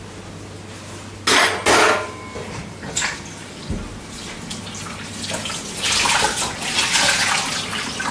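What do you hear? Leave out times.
Washing up at a kitchen sink.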